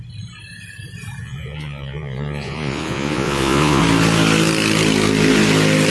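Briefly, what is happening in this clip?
A motor vehicle passing close by.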